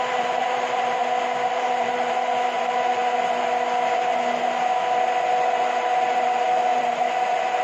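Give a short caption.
Hand-held immersion blender running steadily with a constant motor whine, its blade whipping eggs and sunflower oil in a plastic beaker as they emulsify into alioli.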